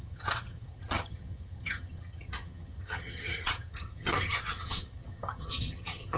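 Close-up chewing of a mouthful of shaved-ice dessert, then a metal spoon scraping and digging through shaved ice in a glass bowl, with a few sharp clicks.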